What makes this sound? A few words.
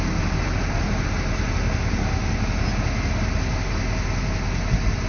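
SUV engine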